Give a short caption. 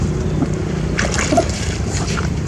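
Water sloshing and splashing in an inflatable paddling pool as a hand stirs it and a baby monkey swims.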